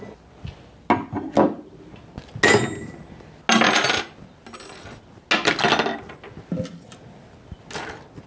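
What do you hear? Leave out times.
Bicycle accessories and tools being set down and shuffled on a wooden table: a string of short knocks, thunks and metallic clinks from wrenches, a pump, a charger and bagged small parts.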